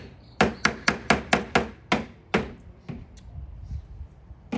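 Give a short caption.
Plastic-faced mallet tapping wooden dowel pegs into a wooden board.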